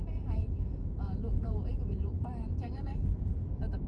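Steady low rumble of a moving car's engine and tyres on the road, with a person talking over it in short stretches.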